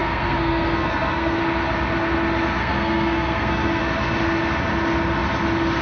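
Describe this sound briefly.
Jet airliner's engines running at idle: a steady hum with several held tones over a broad hiss.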